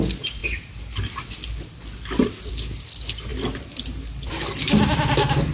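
Livestock bleating three times, with scattered light clicks in between.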